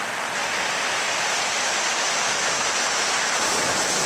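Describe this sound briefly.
Small waves breaking and washing up a pebble beach.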